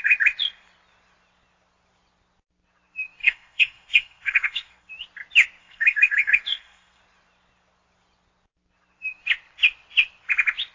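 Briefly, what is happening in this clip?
A looped recording of bird chirping.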